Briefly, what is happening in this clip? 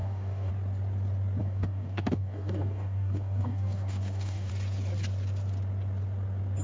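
A steady low hum throughout, with scattered knocks and clicks from handling the panels and doors of a particleboard wardrobe cabinet being assembled.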